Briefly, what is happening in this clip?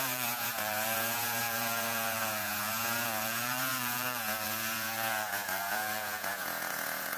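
Chainsaw rip-cutting a dense-grained ulin (Bornean ironwood) log lengthwise, the engine held at high revs under load with its pitch wavering as the chain bites.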